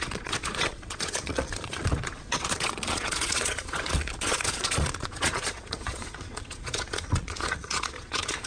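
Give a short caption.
Piping bag crinkling and rustling as churro dough is spooned into it.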